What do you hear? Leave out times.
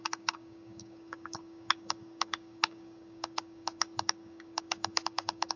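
Computer keyboard keys clicking, some singly and some in quick irregular runs of repeated presses, over a steady low hum.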